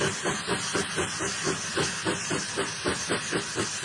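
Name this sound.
steam locomotive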